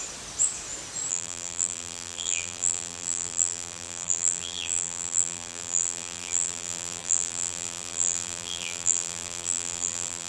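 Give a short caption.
Birds calling.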